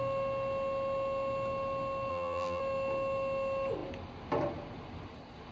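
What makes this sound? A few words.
trailer motor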